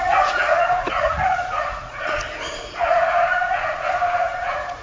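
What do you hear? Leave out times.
Beagles baying on a rabbit's scent line.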